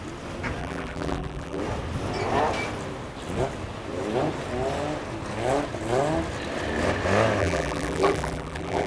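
Several stock car engines revving, their pitch rising and falling in quick repeated blips as the cars move off, with a few sharp knocks in between.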